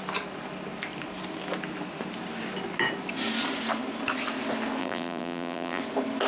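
Scattered clinks and taps on a plate as pork ribs are handled for eating, with a sharper clink about three seconds in and another near the end. A faint steady hum runs underneath.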